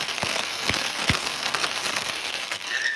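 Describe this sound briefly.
Mortal Instruments 50-shot firework cake firing.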